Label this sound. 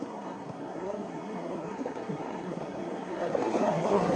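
waves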